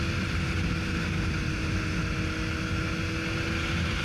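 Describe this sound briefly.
Motorcycle engine running at road speed, mixed with wind rushing over the microphone; the engine's pitch drifts slowly up and down as the throttle and speed change.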